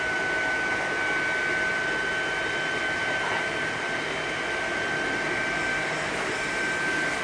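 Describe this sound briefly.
Kintetsu 8000 series electric train running at speed, heard from inside the car: steady running noise with a high whine that wavers slightly in pitch.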